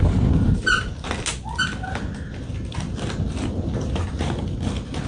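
Dry twigs and sticks clicking, snapping and crackling as they are pushed into the firebox of a wood-fired clay chulha, the sharpest snap about one and a half seconds in. Two short mews from a cat come about a second in and just under two seconds in.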